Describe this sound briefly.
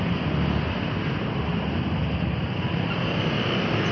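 Busy street traffic.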